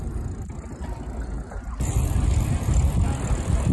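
Bicycle riding outdoors: tyre and road rumble with wind on the microphone, quieter at first, then louder and rougher with a few knocks from about halfway, as the ride moves onto a paved path.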